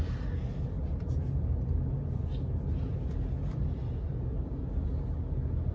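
Steady low rumble inside a car's cabin from the car's engine running, with a few faint clicks.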